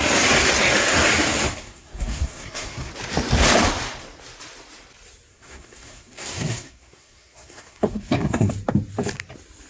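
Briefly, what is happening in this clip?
Clear plastic packaging rustling and crinkling in a cardboard box, in bursts.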